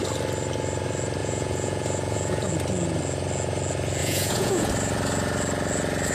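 Steady motor hum, like an engine running, with water splashing and churning from about four and a half seconds in as a man wades chest-deep.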